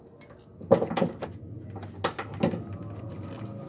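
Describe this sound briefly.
Wrench with a long steel pipe extension working on engine-mount bolts: a handful of sharp metal clanks and knocks.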